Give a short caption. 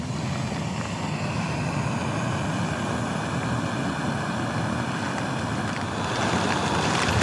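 Wind gusting and buffeting against a tent, with the steady hiss of a canister gas stove burning under a pot.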